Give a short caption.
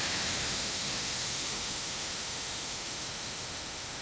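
Three-quarter crushed gravel sliding off the tipped bed of a dump truck onto a pile.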